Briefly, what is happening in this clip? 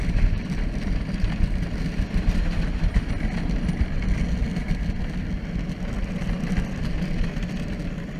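Gravity luge cart rolling fast down an asphalt track: a steady rumble of its wheels on the pavement that swells and dips a little.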